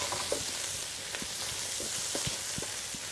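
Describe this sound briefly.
Chicken thigh strips, red onion and capsicum sizzling in olive oil in a frying pan, with scattered clicks and scrapes from a wooden spatula stirring them.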